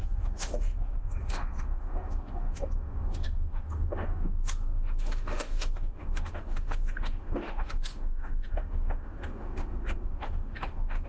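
Close-miked eating: chewing with many quick, irregular mouth clicks, and chopsticks picking food from a plastic tray, over a steady low rumble.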